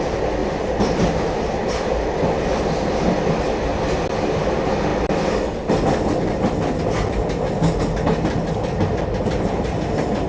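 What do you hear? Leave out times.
A train running on rails.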